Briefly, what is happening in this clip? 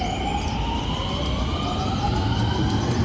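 JR West 521 series electric train pulling away from the station, its inverter and traction motors whining in several tones that rise steadily in pitch as it gathers speed, over a low rumble that grows louder.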